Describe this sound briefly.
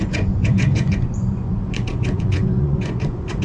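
Gray squirrel gnawing dried corn kernels off the cob, in quick runs of sharp crunching clicks that come in bursts and pause. A few short high bird chirps and a steady low hum sit underneath.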